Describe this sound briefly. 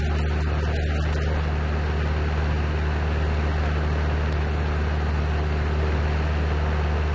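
Cessna 172N's four-cylinder Lycoming engine and propeller running steadily in cruise, heard inside the cabin as a constant low drone over a hiss of airflow.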